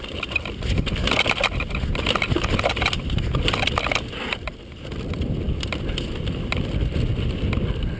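Mountain bike descending a rocky dirt trail at speed: tyres crunching over gravel and stones, the bike rattling over the bumps, and wind rumbling on the microphone. The sound drops away briefly about four and a half seconds in.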